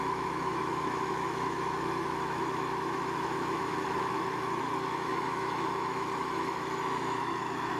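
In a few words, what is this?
small engine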